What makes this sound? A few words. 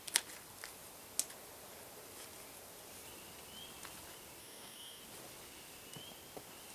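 animal call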